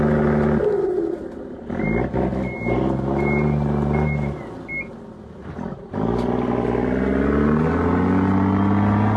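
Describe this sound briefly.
Bus diesel engine revving hard and easing off over and over, working to drive the bus out of mud.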